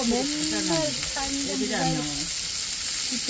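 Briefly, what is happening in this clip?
Pork neck and belly sizzling on a hot grilling stone, a steady hiss, with people talking quietly over it.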